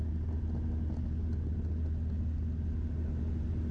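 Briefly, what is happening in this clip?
Light airplane's engine and propeller droning steadily, heard from inside the cabin in cruising flight.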